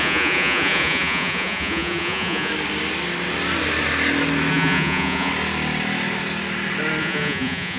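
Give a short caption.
A motor vehicle passing by.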